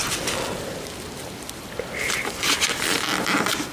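Origami paper being folded and creased by hand: a quiet start, then from about halfway a run of sharp crinkles, rustles and squeaky scrapes as the paper is handled and pressed flat.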